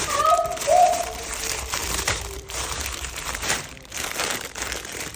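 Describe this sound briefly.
Plastic packaging crinkling and rustling as a poly mailer bag is opened and items in clear plastic bags are handled, with a few sharp clicks along the way.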